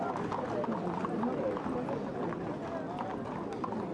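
Hooves of a column of Camargue horses clip-clopping at a walk on a paved street, many short knocks overlapping, under the steady chatter of many people talking at once.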